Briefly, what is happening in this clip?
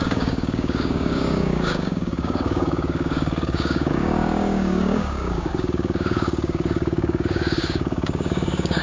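Dirt bike engine running at low revs as the bike is picked slowly over boulders.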